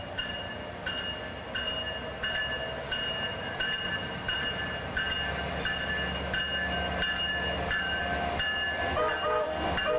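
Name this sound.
crossing bell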